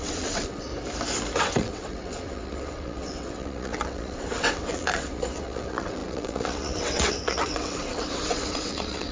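Hands opening a small cardboard box: faint scraping and rustling of paperboard as the lid is worked loose, with scattered light taps and clicks, the sharpest about one and a half seconds in. A faint steady hum runs underneath.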